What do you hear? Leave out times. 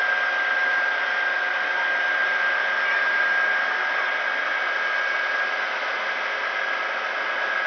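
Dump truck's diesel engine running with a steady high whine as the hydraulic hoist raises the bed to tip gravel.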